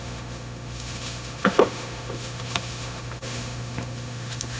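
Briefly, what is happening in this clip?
Handling sounds of a steel adjustable wrench.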